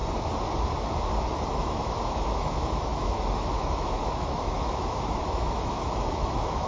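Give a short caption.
Steady, even rushing noise with a heavy low rumble and no distinct events.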